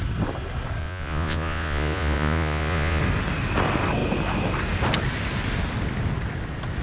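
Wind buffeting the microphone of an action camera on a motorbike, a steady low rumble, with a couple of sharp clicks.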